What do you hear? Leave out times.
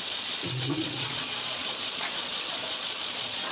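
Polar bear handling a hollow blue plastic toy in the pool.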